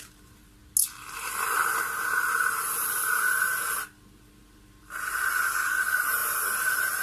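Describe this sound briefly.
Aerosol can of whipped cream spraying in two long hisses.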